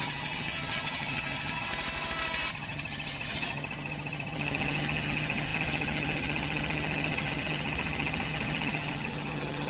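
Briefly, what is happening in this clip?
Engine-driven homemade bandsaw sawmill running steadily while sawing a large acacia log.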